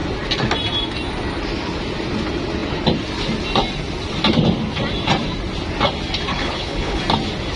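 Metal ladle clanking and scraping against a steel wok as egg fried rice is stir-fried, about a dozen irregular strikes over a steady background hiss.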